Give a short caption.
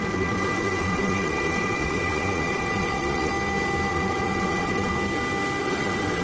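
CNC wood lathe running: a steady machine noise with a constant high whine.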